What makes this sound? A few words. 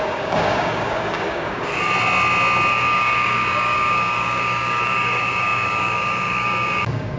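arena horn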